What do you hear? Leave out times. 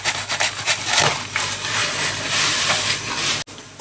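Shop cloth rubbing and wiping a polished stainless steel bar held in a lathe chuck, many quick, faint rubbing strokes in fast-forward.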